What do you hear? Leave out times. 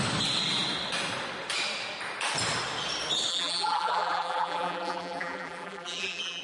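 Table tennis rally: the ball clicks sharply off the rackets and the table, each hit ringing in the large hall.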